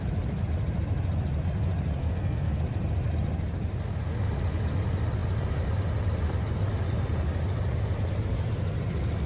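Helicopter in cruise flight heard from inside its cabin: a loud, steady drone of the engine and rotor, heaviest in the low end.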